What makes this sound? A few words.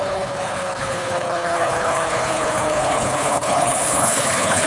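fire engine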